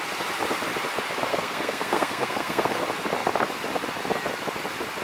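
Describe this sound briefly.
Surf breaking along the shore, a steady rushing, with wind on the microphone.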